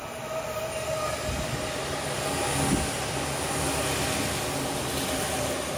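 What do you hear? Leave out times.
Seibu electric commuter trains passing through stations at speed.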